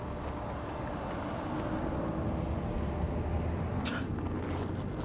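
Steady low rumble of wind on the microphone mixed with street traffic, with a short burst of noise about three and a half seconds in.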